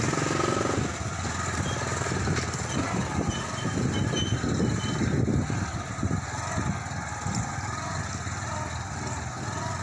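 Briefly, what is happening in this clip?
Motorcycle engine running as the bike is ridden along, with road noise.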